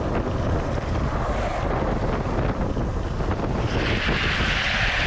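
Wind buffeting the microphone over the rumble of longboard wheels rolling fast on asphalt. About three and a half seconds in, a loud hissing scrape builds and holds: the longboard sliding through a turn, its wheels and the rider's slide-glove puck scraping the pavement.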